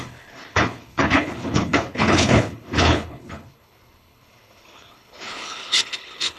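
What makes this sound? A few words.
handling noise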